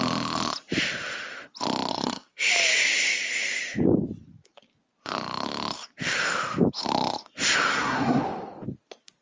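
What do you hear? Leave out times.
Snoring, over and over.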